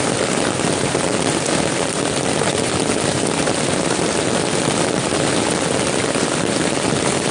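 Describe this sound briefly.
Heavy rain falling steadily on the surface of a lake and on the leaves and ground at its edge, an even hiss with a few sharper drop hits now and then.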